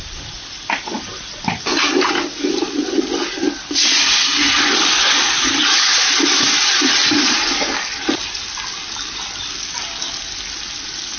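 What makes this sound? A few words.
pouring water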